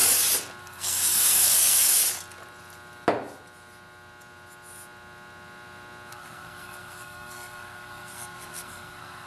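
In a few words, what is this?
aerosol spray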